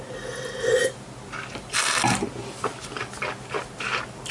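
A person sipping white wine from a tasting glass, with a soft slurp, then a louder breathy rush with a sharp click about two seconds in. Faint lip and tongue smacks follow as the wine is tasted in the mouth.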